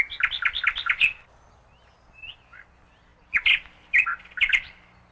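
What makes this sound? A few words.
bird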